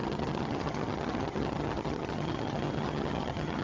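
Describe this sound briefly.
Fireworks display in a dense barrage: rapid, overlapping bursts and crackling with no pause, loud and steady throughout.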